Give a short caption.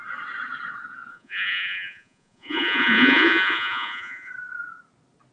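Ujjayi breathing: slow, audible breaths drawn through a narrowed throat, about five in a row with short pauses between them.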